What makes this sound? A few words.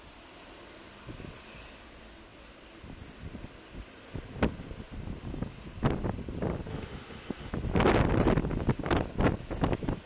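jet airliner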